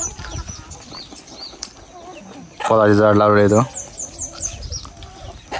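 A flock of free-range chickens clucking faintly, with thin high chirps that come in a quick run near the end.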